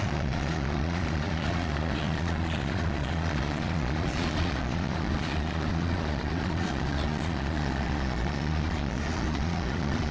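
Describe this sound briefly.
Freight cars of a slow BNSF manifest train rolling past: a steady rumble and clatter of steel wheels on the rails.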